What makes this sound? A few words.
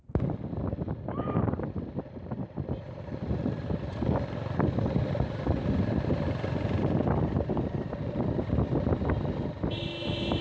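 vehicle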